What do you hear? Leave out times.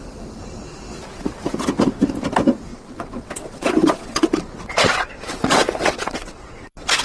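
Clanks, knocks and scrapes of hand tools and metal engine parts being handled, in short bursts with quieter gaps between.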